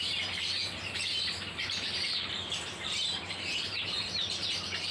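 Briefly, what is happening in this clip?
Violet lovebirds chattering without pause in rapid, high-pitched chirps and squawks, over a steady low hum.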